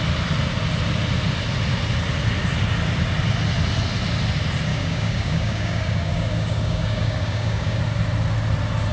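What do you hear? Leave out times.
Claas Lexion 430 combine harvester running under load while harvesting maize with its corn header.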